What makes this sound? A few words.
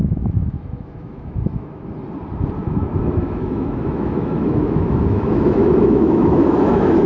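train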